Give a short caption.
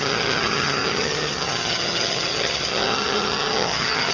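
Small two-stroke petrol engine of a garden power tool running, its pitch dropping and climbing again several times as the throttle is eased off and opened up.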